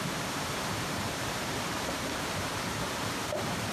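Steady rush of a shallow forest stream running over rocks and fallen logs, with one short sharp knock near the end.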